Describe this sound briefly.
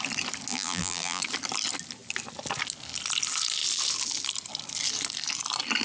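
Close-miked eating of a sauce-glazed Korean fried chicken drumstick, taken in small nibbling bites: a continuous run of wet, sticky chewing clicks and light crunches of the fried coating, easing briefly a few times.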